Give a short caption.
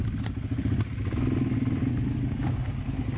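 ATV engine running while riding a bumpy dirt trail, its note swelling and easing with the throttle, with occasional knocks and rattles from the machine over bumps.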